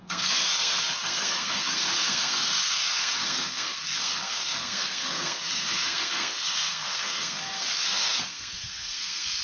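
Plasma cutting torch on a CNC plasma table cutting steel sheet: the arc strikes with a sudden loud hiss and runs steadily. About eight seconds in it cuts out and the sound drops to a quieter hiss.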